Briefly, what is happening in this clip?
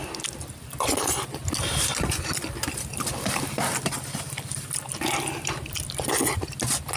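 Close-up chewing and wet mouth sounds of a man eating rice and spicy pork curry by hand, with irregular short clicks and a few louder ones scattered throughout.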